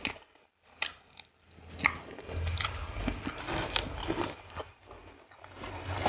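Close-miked chewing of a mouthful of rice and grilled fish, with wet mouth noises and a few sharp, crunchy clicks.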